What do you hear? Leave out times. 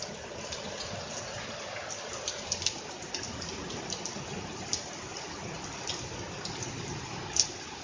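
Heavy rain falling steadily, with scattered sharp taps of drops striking close by.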